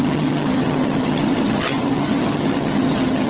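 Film projector running: a steady mechanical hum with a low drone and hiss, and one brief tick about two seconds in.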